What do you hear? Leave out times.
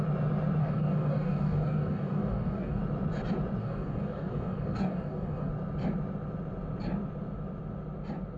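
O-gauge model steam locomotive and train running along the track, heard from on board: a steady running hum and rail noise.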